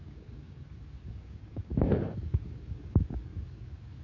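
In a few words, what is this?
thumps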